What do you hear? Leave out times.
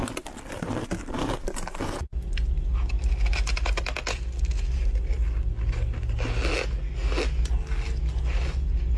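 Close-up crunching and scraping of teeth biting and chewing packed, snow-like ice in quick, irregular crunches.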